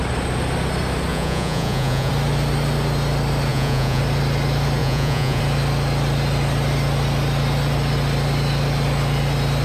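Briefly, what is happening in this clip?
Portable band sawmill running while sawing through a log.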